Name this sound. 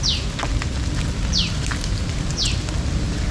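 bird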